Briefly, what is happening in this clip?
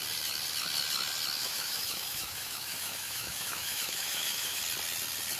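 Homemade RC 6x6 truck's brushed DC motor and gear train whining and grinding as it drives, the pitch wavering up and down with the throttle.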